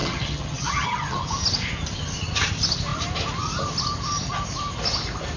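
Small birds chirping and twittering, one repeating a short high chirp about once a second, over a steady low rumble.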